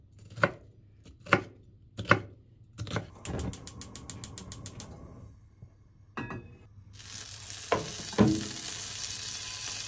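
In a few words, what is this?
frying food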